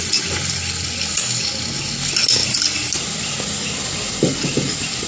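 A metal spoon clinking and scraping against a glass dish as chopped onion is tipped into oil in a nonstick frying pan, over a faint steady sizzle of the oil. A cluster of sharp clinks comes about two and a half to three seconds in.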